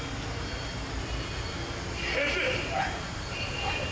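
A man's voice breaking out in one short, strained cry about two seconds in, between quieter pauses.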